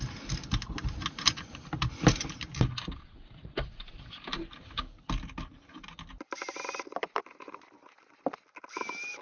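Small clicks and rattles as a plastic electrical box and outlet are handled. Then a Milwaukee brushless cordless drill-driver runs in two short bursts with a high whine, about six and a half seconds in and again near the end, driving the outlet's mounting screws into the box.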